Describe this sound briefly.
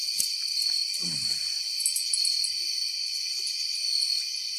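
Steady night chorus of crickets and other insects, a continuous high trill, with a few faint scattered knocks and short low sounds.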